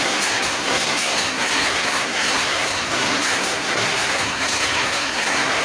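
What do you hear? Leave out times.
Power loom running: a loud, steady, rhythmic clatter of weaving machinery.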